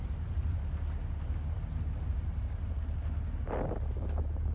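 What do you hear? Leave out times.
Wind buffeting the microphone over the steady low drone of a Volvo D4 diesel and its outdrive driving the boat sideways in joystick docking mode.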